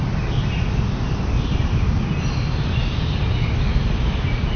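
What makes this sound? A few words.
bird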